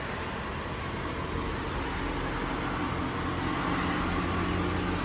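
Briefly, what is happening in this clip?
Steady road-traffic noise.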